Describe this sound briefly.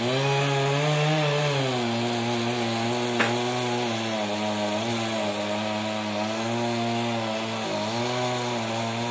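Chainsaw throttled up and held at a steady, pulled-down pitch while cutting into the wood.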